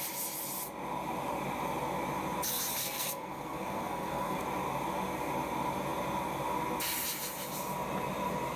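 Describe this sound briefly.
Six short bursts of spray hissing over a stack of cut sawblade-steel pieces, blasting off grinding dust before welding. A loud, steady running noise lies under the bursts throughout.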